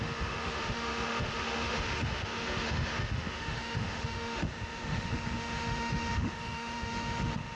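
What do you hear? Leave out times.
Tow boat's outboard motor running at speed, a steady drone, with wind buffeting the microphone.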